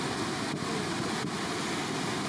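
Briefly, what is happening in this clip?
Whitewater of a standing river wave rushing steadily, with a few short sharp knocks.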